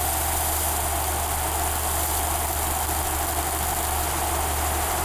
reel to reel tape machine start stop rewind ffwd mic further back no wind noise
ffwd, machine, reel, rewind, start, stop, tape